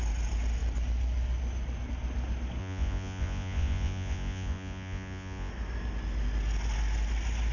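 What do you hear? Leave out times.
Diesel locomotive engine running with a steady low rumble.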